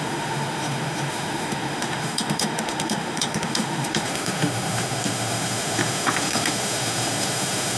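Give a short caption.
Minced meat and garlic sizzling in oil in a non-stick frying pan, with a wooden spatula scraping and clicking against the pan.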